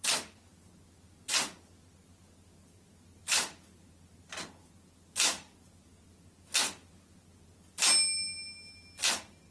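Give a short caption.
Manual typewriter typed slowly with two fingers, heard from about four metres away.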